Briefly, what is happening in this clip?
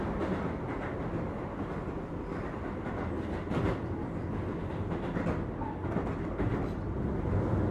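Keio 8000 series electric train with Hitachi SiC inverters running at speed, heard from inside the car: a steady rumble of wheels on rail with a few sharp rail-joint clacks.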